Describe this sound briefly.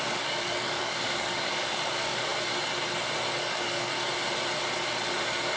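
Small benchtop disc sander running steadily, a constant motor whir with one held tone, as small plastic curling-shoe slider pieces are shaped against its sanding disc.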